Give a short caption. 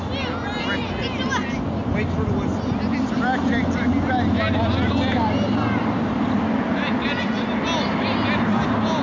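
Youth soccer game sideline: scattered shouts and calls from players and spectators across the field, with a steady low hum underneath that shifts in pitch a few times.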